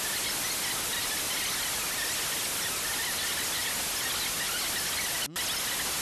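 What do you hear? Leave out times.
Loud, steady static hiss like white noise.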